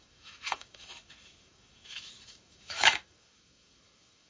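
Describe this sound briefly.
Protective plastic film being peeled off an Apple Watch Series 8.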